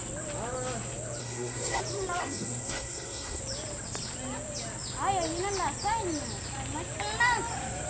Tienda en El Horno, Magdalena, Colombia - Tienda
Una tienda a la orilla del camino. Los niños juegan y las motos pasan.